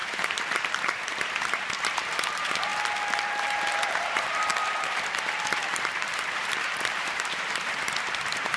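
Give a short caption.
Theatre audience applauding steadily, a dense patter of many hands clapping at an even level.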